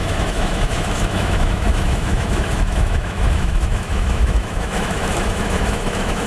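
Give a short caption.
Kubota DC-70 rice combine harvester's diesel engine running steadily as the machine cuts rice.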